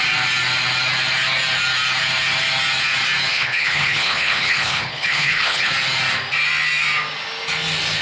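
Angle grinder working on the steel stair railing: a steady high hiss of the disc on metal over the motor's hum, letting up briefly a few times and running quieter over the last couple of seconds.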